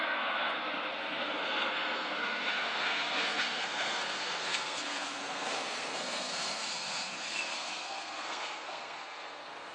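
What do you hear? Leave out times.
Airbus A300-600R freighter's twin turbofan engines passing low overhead on landing approach: a building rush of jet noise.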